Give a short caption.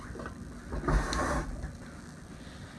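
Metallic clicks and a short scrape of a semi-automatic pistol being unloaded by hand.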